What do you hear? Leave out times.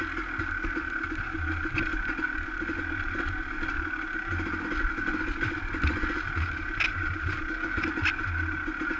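Dirt bike engine running at steady revs as the bike rides slowly over a rocky trail, with occasional sharp knocks.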